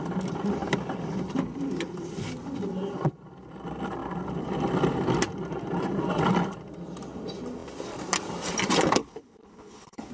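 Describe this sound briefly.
Onboard sound of the Toyota TS040 Hybrid race car standing still.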